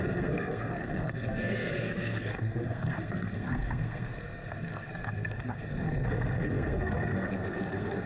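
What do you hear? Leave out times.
Scuba breathing through a regulator, heard underwater.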